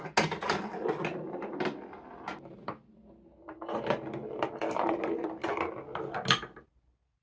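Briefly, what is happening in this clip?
A wooden ball rolling along a TrixTrack wooden marble-run track and its plastic wave slopes, with a continuous rolling rumble and frequent clacks at the joints and curves.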